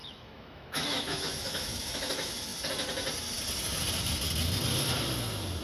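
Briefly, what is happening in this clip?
Ford 4.9L straight-six engine of a 1994 F-150, heard at the tailpipe, idling roughly.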